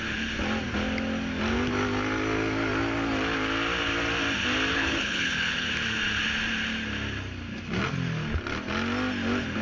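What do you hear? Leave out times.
Can-Am Renegade 800R quad's V-twin engine revving hard under racing load, its pitch repeatedly climbing and dropping with throttle and gear changes.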